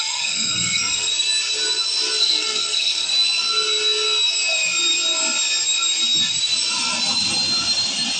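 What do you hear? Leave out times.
Angle grinder fitted with a wire brush wheel scrubbing rust off a steel pipe.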